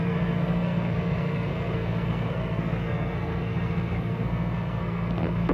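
UAZ off-roader's engine running steadily at low revs as the vehicle wades through a river, a constant low hum.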